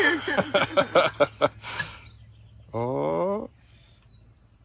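A girl giggling, a quick run of short laughs, followed about three seconds in by a brief rising vocal sound.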